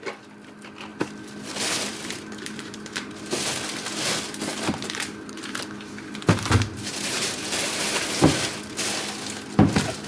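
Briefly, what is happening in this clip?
Packaging being handled and crinkled, with a few knocks along the way.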